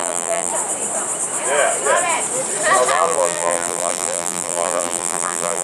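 Outdoor insect chorus: a steady, rapidly pulsing high-pitched buzz that runs without a break, with indistinct voices in the background.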